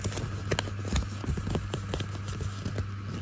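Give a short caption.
Cardboard packaging and a folded paper leaflet handled and unfolded.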